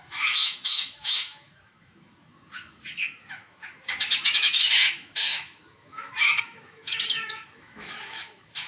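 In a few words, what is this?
shrike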